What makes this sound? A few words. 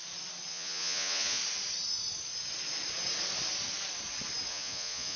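quadcopter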